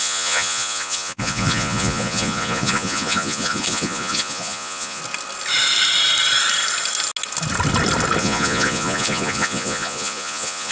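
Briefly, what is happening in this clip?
Underwater sound of scuba exhalation bubbles.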